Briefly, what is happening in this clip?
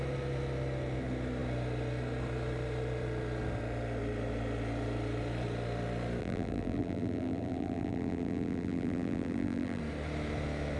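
BMW R1250GS Adventure's boxer-twin engine running on the move.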